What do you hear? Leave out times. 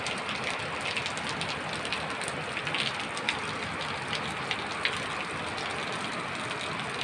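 Heavy rain pouring onto a flat concrete rooftop: a steady hiss dotted with scattered sharp ticks of drops striking close by.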